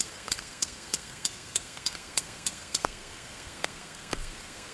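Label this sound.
tent peg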